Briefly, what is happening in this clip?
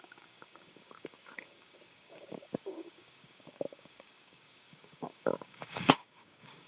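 A human stomach gurgling and rumbling, churning with slight nausea.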